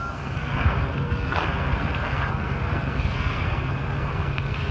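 Wind buffeting the phone's microphone outdoors, a constant low rumble, with a steady low hum joining it about half a second in.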